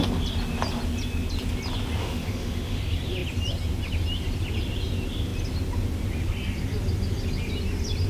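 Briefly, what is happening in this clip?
Many birds singing, a continuous scatter of short high chirps and trills, over a steady low rumble.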